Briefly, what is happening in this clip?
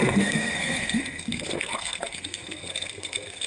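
A scuba diver's exhaled breath bubbling out of the regulator underwater.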